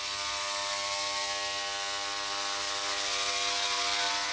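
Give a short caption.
Electric hair clippers buzzing steadily as they shave a man's head, the hum shifting a little as they move.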